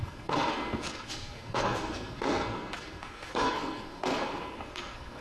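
A tennis rally: about six sharp ball strikes off rackets and the hard court, each ringing out in the echo of the indoor tennis hall.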